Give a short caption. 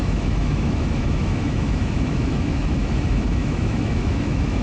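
Car driving on the road: a steady low rumble of road and engine noise.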